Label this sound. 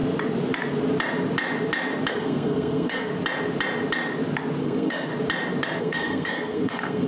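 hammer and anvil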